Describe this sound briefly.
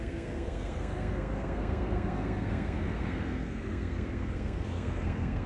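Road traffic: cars and other vehicles passing steadily.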